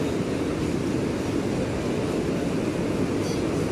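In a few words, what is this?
background noise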